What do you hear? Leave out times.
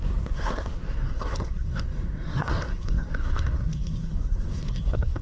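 Water splashing and sloshing in an ice-fishing hole as a hand reaches in and lifts out a thrashing smallmouth bass: a series of short, separate splashes.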